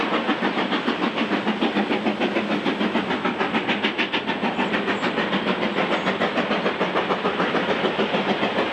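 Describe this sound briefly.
Steam locomotive working hard, its exhaust beats coming in a fast steady rhythm.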